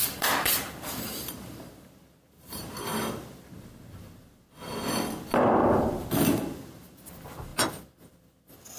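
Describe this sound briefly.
Flat steel knife blank and a steel ruler being handled on a wooden workbench: sharp metal knocks and scraping as they are set down and slid.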